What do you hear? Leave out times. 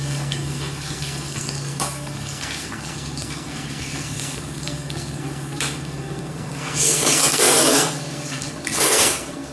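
Close-up eating sounds from a bowl of jjajangmyeon: soft clicks of chopsticks.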